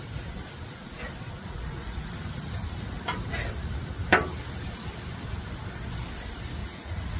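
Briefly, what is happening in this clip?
Crab cakes sizzling on a flat-top griddle, with several sharp clicks and scrapes of a metal spatula on the griddle as they are turned.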